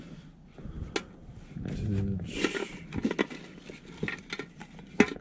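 Hands rummaging through papers and small objects inside a cut-glass bowl: scattered light clinks and knocks against the glass, with paper rustling about two seconds in.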